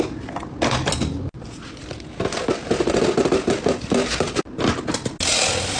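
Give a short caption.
Kitchen restocking handling: plastic packaging crinkling, dry food pouring into clear plastic canisters, and lids and containers clicking and knocking.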